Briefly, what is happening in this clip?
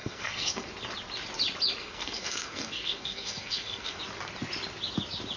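Outdoor ambience of small birds chirping.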